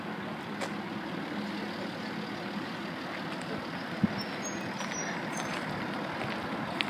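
Y-class diesel-electric locomotive idling in the distance, a steady low engine rumble with a faint hum, and a single short tick about four and a half seconds in.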